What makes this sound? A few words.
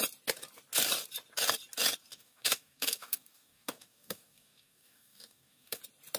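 knocking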